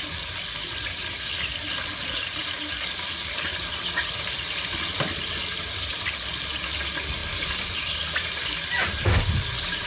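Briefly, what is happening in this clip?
Veal, garlic and rosemary frying in oil in a stainless steel pot: a steady sizzle with faint crackles.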